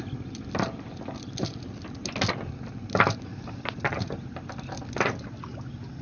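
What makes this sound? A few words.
fishing net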